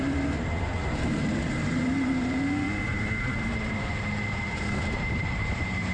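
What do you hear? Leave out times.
Rotax Max Junior 125cc two-stroke kart engine heard onboard, its pitch climbing and dropping again and again as the kart accelerates and backs off around the circuit, with a steady high whine underneath.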